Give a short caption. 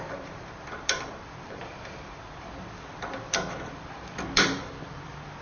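A handful of sharp, irregularly spaced plastic clicks and knocks as a piezo push-button igniter is fitted onto its mounting bracket on the side of a gas water heater's control valve.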